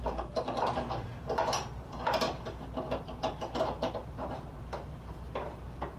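Saw vise being clamped to the edge of a wooden workbench: metal parts of the vise clink and knock, and the clamp screw turns, in a string of irregular clicks that thin out toward the end.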